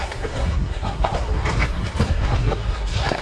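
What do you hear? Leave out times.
Wind buffeting the microphone in a heavy low rumble, with irregular splashing and sloshing from a hooked fish fighting at the surface of the pond.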